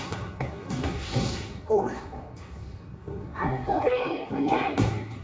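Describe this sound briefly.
A small child's voice babbling and calling out in short wordless bursts, with several sharp knocks and thumps from the ball and the plastic toy basketball hoop.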